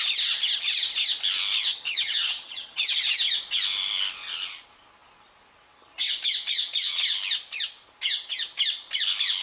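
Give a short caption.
Rose-ringed parakeets giving harsh, rapid screeching alarm calls while mobbing a monitor lizard at their nest hole.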